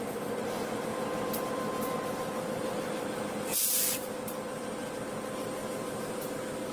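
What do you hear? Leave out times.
A freight train's cars rolling slowly past, a covered hopper and rack cars loaded with stick rail: a steady rumble of wheels on rail with scattered sharp clicks.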